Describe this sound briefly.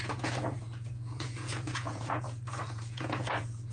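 Pages of a thick encyclopedia being turned by hand: short, irregular paper rustles and flicks, over a steady low hum.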